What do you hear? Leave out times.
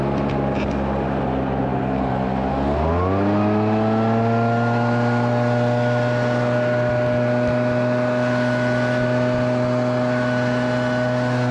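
Echo two-stroke string trimmer running while edging grass along a sidewalk. The engine eases off briefly a few times.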